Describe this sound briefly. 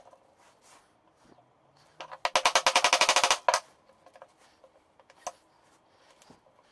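Fine-toothed hand saw cutting plywood held in a vise, in two long stretches of steady sawing with a short burst of strokes between them.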